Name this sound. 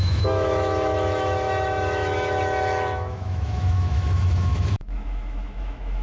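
train horn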